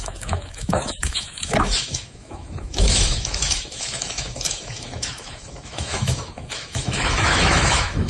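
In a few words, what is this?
dog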